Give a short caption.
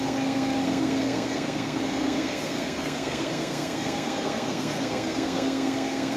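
Steady mechanical droning hum with a held low tone that fades in and out.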